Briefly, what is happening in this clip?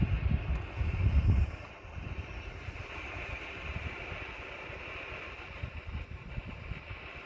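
Propane torch burner running steadily, heating a Gas Vap sublimator so that oxalic acid sublimes into the hive.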